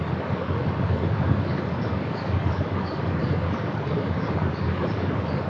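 Wood campfire burning under steady wind noise on the microphone. From about one and a half seconds in, a bird gives short high chirps two or three times a second.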